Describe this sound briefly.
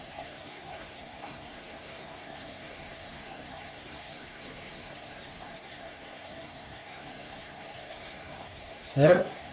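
Bathroom tap running steadily into the sink, faint and even.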